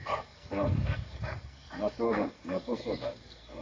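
German Shepherd–wolf cross whining and whimpering faintly in short bouts while jumping up on a man in excited greeting.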